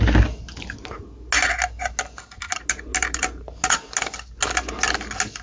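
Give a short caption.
A screwdriver working the cable-clamp screw of a steel electrical box, tightening the clamp onto the cable sheathing: irregular light metal clicks and ticks of tool on screw and box.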